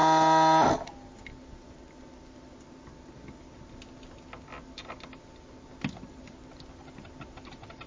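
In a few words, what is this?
vacuum pump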